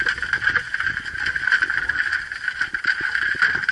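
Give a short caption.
Steady high whine of the crab boat's engine running, with irregular low knocks and rustling from crabs and gear being handled on the deck.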